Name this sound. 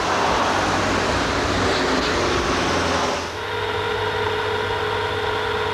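traffic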